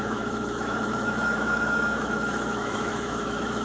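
Citroën Xsara Picasso engine idling steadily.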